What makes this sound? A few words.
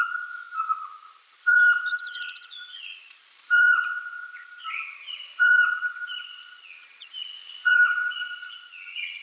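owl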